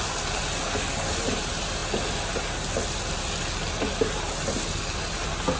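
Chicken and chopped green capsicum sizzling steadily in a non-stick pan over a medium gas flame, with a few faint scrapes and taps of a wooden spatula stirring.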